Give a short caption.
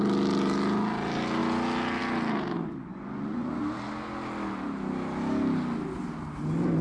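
Supercharged 5.0-litre V8 of a Ford Raptor accelerating hard as the truck drives off.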